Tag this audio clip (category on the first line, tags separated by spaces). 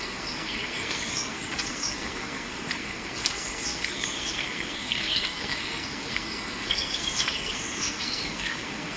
Soundscapes > Nature
field-recording soundscape alice-holt-forest weather-data data-to-sound sound-installation phenological-recording raspberry-pi artistic-intervention modified-soundscape natural-soundscape Dendrophone nature